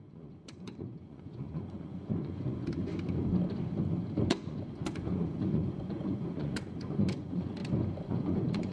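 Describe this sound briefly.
Hail and heavy rain pelting a flagstone patio and lawn: a dense, steady downpour with many sharp clicks of single hailstones striking the stone.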